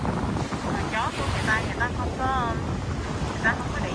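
Strong wind buffeting the microphone over the wash of gentle surf, a steady rumble throughout.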